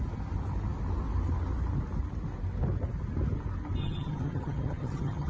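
Wind buffeting the microphone from riding in an open taxi, over the taxi's engine and road noise. The result is a steady, gusty rumble.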